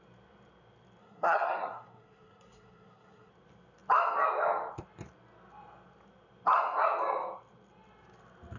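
A dog barking three loud times, about two and a half seconds apart.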